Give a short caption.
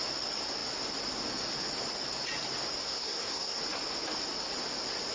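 Steady, high-pitched chirring of insects over a faint hiss.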